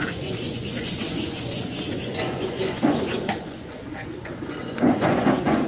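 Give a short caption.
Light, irregular taps and clinks as a macaque walks over an aluminium ladder frame, its hands and feet knocking on the metal rungs and rails.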